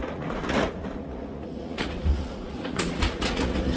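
Elevator cab moving between floors: a steady low rumble, with a few sharp clicks and knocks scattered through it.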